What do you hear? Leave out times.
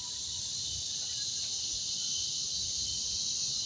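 Insect chorus outdoors: a steady, high-pitched shrill hiss that grows slightly louder as it goes on.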